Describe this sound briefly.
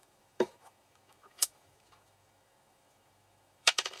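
Sharp metallic clicks of small cylindrical magnets being handled and set down on hard surfaces.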